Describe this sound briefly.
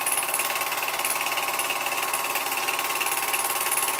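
Film projector running: a steady mechanical whir with a fast, even clatter that does not change.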